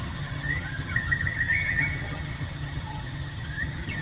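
A quick run of short, high chirps about a second in, with a couple of single chirps later, over a low rumble of wind on the microphone.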